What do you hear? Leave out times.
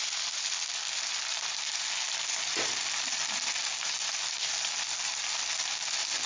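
Sliced onions sizzling in hot oil in a metal kadai, with a metal spatula scraping and clicking against the pan as they are stirred now and then.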